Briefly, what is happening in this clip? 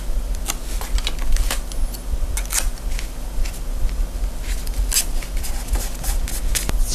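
Close-up paper-craft handling: stickers peeled from a sheet and paper handled, with scratchy rustles, tearing and small clicks throughout, over a steady low hum.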